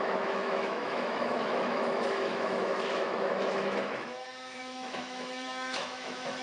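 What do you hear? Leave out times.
Hand-held immersion blender running in a stainless steel bowl, pureeing cooked butternut squash to get rid of the chunks.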